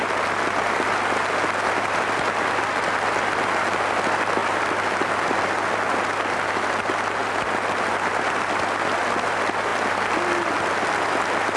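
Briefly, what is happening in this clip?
Large theatre audience applauding steadily, dense even clapping that keeps up without a break.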